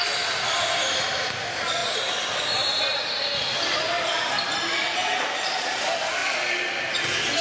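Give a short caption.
Indistinct voices of players and spectators in a large gymnasium, with a basketball bouncing on the hardwood court.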